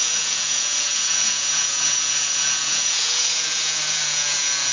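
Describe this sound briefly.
Angle grinder with an abrasive disc grinding rust off a steel knife blade: a steady high motor whine over a constant grinding hiss. The motor's pitch sags and recovers a few times as the disc is pressed harder into the steel.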